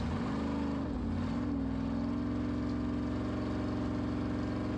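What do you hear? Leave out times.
Formula Offroad hillclimb buggy's engine revving hard in repeated surges, its pitch rising and falling as it climbs.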